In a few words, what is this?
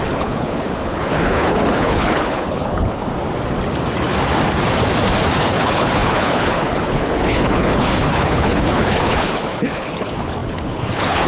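ocean surf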